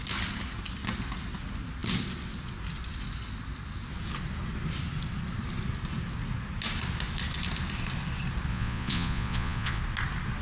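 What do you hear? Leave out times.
Inline skate wheels rolling over stone paving, broken by sharp clacks of skates landing and striking the ground several times.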